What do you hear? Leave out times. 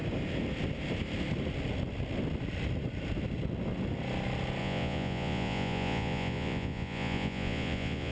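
Ducati Multistrada 1200S L-twin engine running at speed on a winding road, its note rising and falling in places, under a steady rush of wind on the bike-mounted camera.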